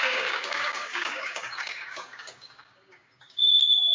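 Spectators and players cheering and calling out after a point, fading away over the first couple of seconds. Near the end a referee's whistle blows one sharp, steady high note, starting suddenly and loud, the signal for the next serve.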